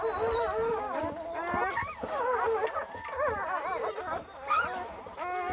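Newborn puppies squealing and whimpering: several thin, wavering cries overlapping one another, with a short lull near the end.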